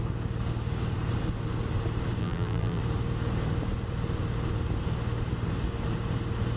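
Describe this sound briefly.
Motorboat engine running steadily at towing speed, with wind and rushing water from the wake over it.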